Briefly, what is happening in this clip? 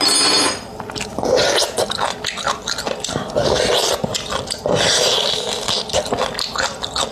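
A woman chewing and biting spicy pork bone marrow.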